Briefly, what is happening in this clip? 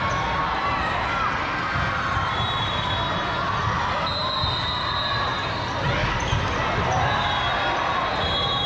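Busy volleyball hall with several courts in play: a steady murmur of spectators and players, volleyballs being hit and bounced, and, several times, a short high whistle tone.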